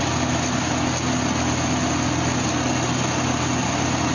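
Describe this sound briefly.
Small engine of a GTS 1500E cardboard tube shredder running at a steady speed, with four spells of louder grinding as cardboard tubes are fed in and shredded, the engine note dipping under the load each time and recovering.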